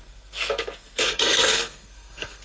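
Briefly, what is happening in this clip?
A cat's paw scraping and rattling an empty stainless steel bowl across a wooden floor, in about seven short rasping bursts.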